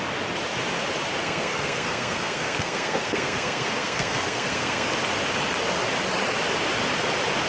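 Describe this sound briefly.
Rushing water of a fast mountain river and small waterfall in a narrow rock canyon.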